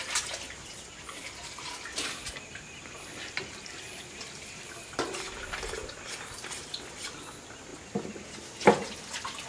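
Water dripping and trickling, with scattered light clicks and knocks of handling; one sharper knock about nine seconds in.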